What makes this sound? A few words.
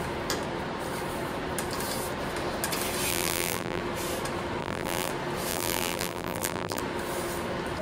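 wood lathe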